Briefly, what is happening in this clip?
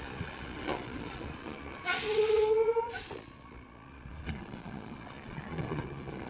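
McNeilus rear-loader garbage truck at work: engine running while trash and bins crash into the hopper and the packer compacts.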